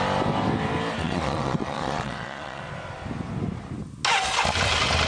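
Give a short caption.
Ducati Scrambler 800's air-cooled L-twin through Termignoni twin silencers.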